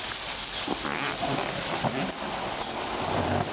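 Baby elephants splashing and sloshing water in an inflatable paddling pool as they roll and climb over each other, a steady hiss of moving water.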